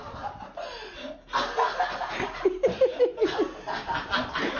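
People laughing, with a quick run of short ha-ha pulses about halfway through.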